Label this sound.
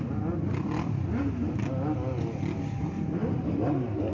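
motorcycle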